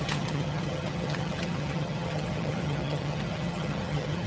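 A steady low hum with an even hiss underneath, and a couple of faint clicks about a third of a second in.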